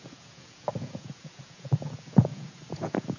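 Handling noise of a handheld microphone being passed over and gripped: a string of irregular soft bumps and rubbing thuds, the sharpest one a little past the middle.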